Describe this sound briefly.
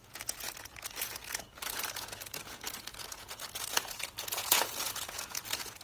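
Plastic wrapper of a packet of wafer rolls crinkling and tearing as it is pulled open.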